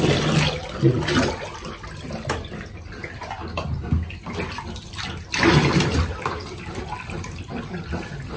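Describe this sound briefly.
Bathwater splashing and sloshing in a tub around a large wet malamute as it is rinsed and scrubbed by hand. The sound comes in uneven bursts.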